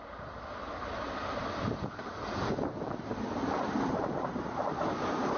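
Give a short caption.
Keihan 10000 series electric train approaching and running past close by.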